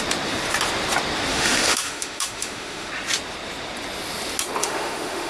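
SOTO Micro Regulator Stove being handled and screwed onto a gas canister: several sharp metal clicks and clinks, then the burner hissing steadily once it is lit.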